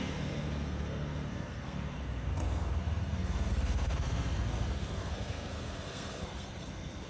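Honda Julio 50cc scooter's small engine running at idle with a steady low hum. It swells louder for a moment about three and a half seconds in, then settles back.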